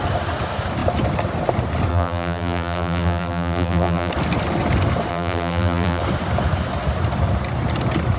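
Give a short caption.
Detroit Diesel 8V71 two-stroke V8 diesel of a Greyhound Scenicruiser bus running steadily as the bus rolls slowly along a gravel lane.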